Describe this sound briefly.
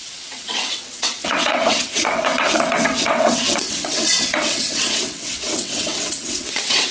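Food sizzling in hot oil in a pan while it is stirred, with scrapes and clinks against the pan.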